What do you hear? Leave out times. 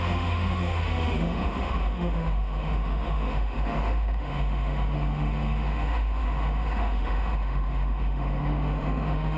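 Open-cockpit sports racing car's engine heard from on board at racing speed, its revs rising and falling several times through the corners over a steady low rumble.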